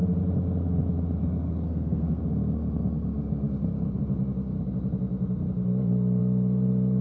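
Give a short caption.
Yamaha XSR900's inline three-cylinder engine running under way.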